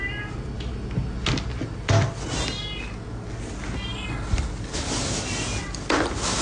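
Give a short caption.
Knocks and clunks of a rice cooker's inner pot and lid being handled and set in place, with sharp clicks throughout.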